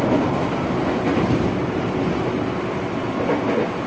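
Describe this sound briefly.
Running sound of a 205 series electric commuter train heard from inside its motor car, MoHa 205-52. The traction motors give a high whine whose pitch climbs slowly as the train gathers speed, over a steady rumble of wheels on rail.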